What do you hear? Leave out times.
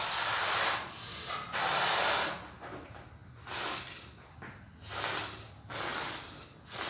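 Breath blown into a rubber balloon to inflate it.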